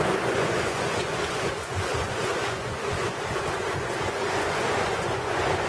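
Heavy tropical-storm rain pouring down in strong wind, a loud dense hiss that swells slightly with the gusts.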